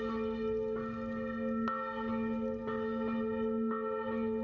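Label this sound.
church bell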